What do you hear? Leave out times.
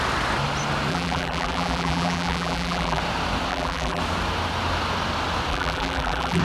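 A motor vehicle's engine humming steadily under a constant rushing noise.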